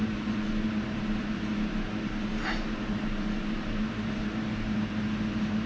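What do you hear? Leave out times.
Steady low machine hum, even in pitch and level throughout.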